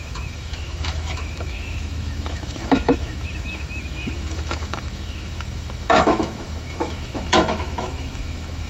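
Metal clanks and knocks from a steel mower blade and its mounting parts being handled against the underside of a riding mower's cutting deck while the blade is refitted to its spindle: two quick knocks about two and a half seconds in, a longer rattling clank about five and a half seconds in, and a single knock a second and a half later.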